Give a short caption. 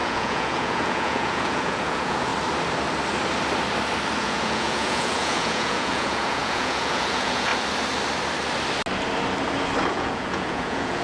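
Diesel engines of hydraulic excavators running steadily under load while digging wet mud: a constant heavy-machinery drone.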